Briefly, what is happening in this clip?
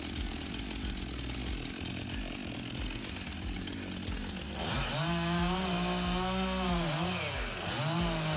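Stihl MS 400 C-M two-stroke chainsaw at high revs, cutting into a birch trunk. Its pitch dips and recovers over and over as the chain loads up in the wood.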